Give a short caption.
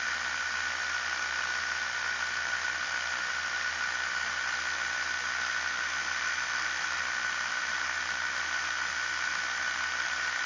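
Challenger II ultralight's pusher engine and propeller running steadily in flight, a constant high-pitched drone.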